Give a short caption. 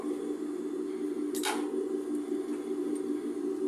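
Steady hum of an industrial sewing machine's motor running idle, with a few sharp snips of scissors trimming thread ends.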